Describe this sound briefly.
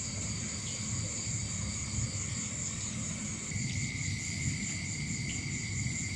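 Insects chirring in chorus.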